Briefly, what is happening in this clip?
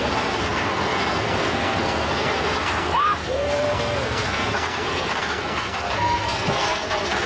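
Big Thunder Mountain Railroad mine-train roller coaster running along its track, heard from a seat on the train as a loud, steady rattling rush.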